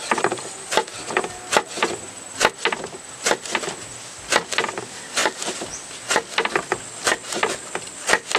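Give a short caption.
Kitchen knife cutting through a sponge gourd onto a wooden chopping board, one sharp knock per cut.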